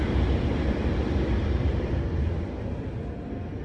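ČD class 162 electric locomotive passing close by, a loud rumble of motors and wheels that starts to fade about two and a half seconds in as it moves away.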